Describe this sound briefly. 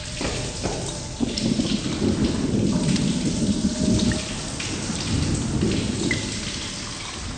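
Water dripping and splashing.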